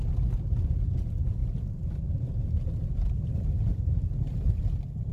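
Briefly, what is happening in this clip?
Steady low rumble of a car driving, heard from inside the cabin: engine and tyre noise on a rough concrete road.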